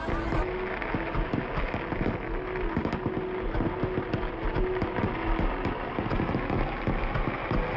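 Fireworks barrage: many shells bursting in quick succession, several bangs a second over a continuous crackling.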